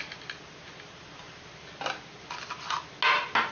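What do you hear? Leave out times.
Plastic packaging being handled: scattered clicks, light knocks and rustles as a clear plastic smartwatch box is taken apart and its insert set down on a table.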